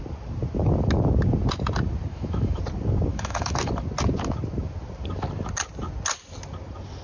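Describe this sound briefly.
Sharp metallic clicks and clacks from an AR-15 being loaded by hand: steel-case cartridges handled.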